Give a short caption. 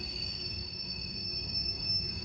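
Freight train cars rolling through a sharp curve: steel wheels squealing in steady high-pitched tones over a continuous low rumble.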